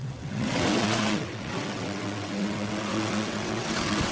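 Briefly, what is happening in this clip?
Bone Crusher monster truck's engine revving hard in repeated surges, the pitch climbing with each rev.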